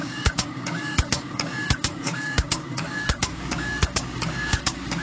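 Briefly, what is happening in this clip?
FSCC06 selective spray coater at work, its gantry moving the spray head over a circuit board.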